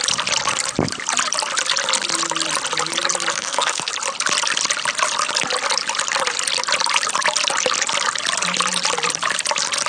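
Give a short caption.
Water falling and trickling over rocks in a small stream, steady throughout.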